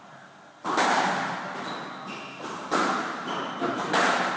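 Squash ball being struck and smacking off the court walls during a rally: three sharp, echoing hits, about a second in, near three seconds and just after four seconds, the first the loudest. Brief squeaks of shoes on the wooden floor come between the hits.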